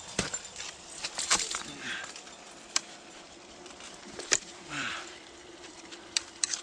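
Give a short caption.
Ice axe picks striking ice and snow in irregular, sharp strokes while lead climbing, with metal climbing hardware jangling between the strikes.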